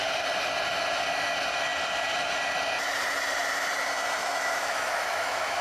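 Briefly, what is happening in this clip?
Handheld electric heat gun running steadily, its fan blowing hot air with a faint motor hum, drying a wet coat of milk paint.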